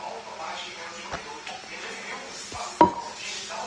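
A stainless steel drinking cup set down on a hard surface: one sharp metallic clank with a short ring about three seconds in, after quieter handling noise and a faint click.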